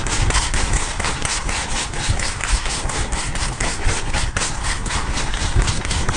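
Hand trigger spray bottle pumped rapidly, squirting degreaser in an even run of short hissing sprays, about five a second.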